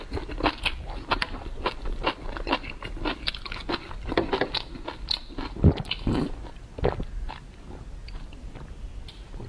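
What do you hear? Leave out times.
Close-miked eating sounds: a person chewing and slurping spicy hot pot noodles, with wet smacking clicks and a few louder slurps.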